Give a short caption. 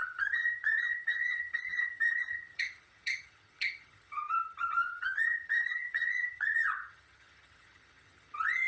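Cockatiel whistling short rising-and-falling two-note phrases.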